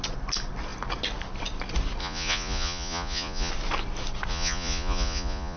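Close-miked chewing and wet mouth clicks of people eating sausage spaghetti, as short irregular smacks.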